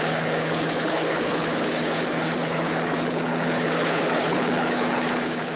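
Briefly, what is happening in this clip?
Bell 47 helicopter's piston engine and rotor running steadily as it lifts off and flies away.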